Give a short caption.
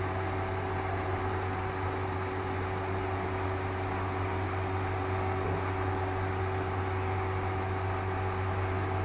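A steady mechanical hum: a low drone with a few faint constant tones above it and a soft hiss, unchanging.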